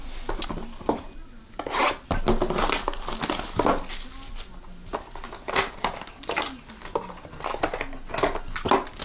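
Hands tearing open a Panini Prizm Choice trading-card box and ripping open the card pack inside: cardboard and wrapper crinkling and tearing in irregular bursts, with the sharpest rip about four seconds in.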